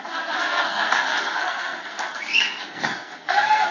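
Audience laughing at a stand-up comedian's punchline, swelling within the first second and dying away after about three seconds.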